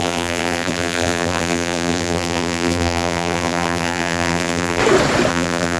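Steady trickling and running water in a half-drained concrete fish pond, with a few faint ticks.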